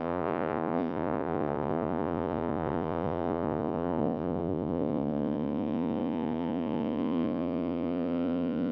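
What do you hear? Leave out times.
Yamaha YZ125 single-cylinder two-stroke motocross engine, heard from on the bike.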